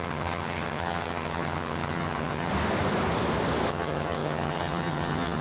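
Steady background noise with a low rumble underneath and a few faint, short high chirps now and then.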